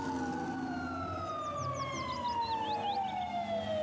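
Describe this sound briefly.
Fire truck sirens wailing, two siren tones overlapping, the louder one sliding slowly and steadily down in pitch, over a low rumble.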